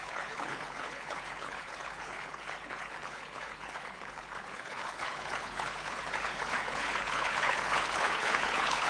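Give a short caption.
Audience applauding at length.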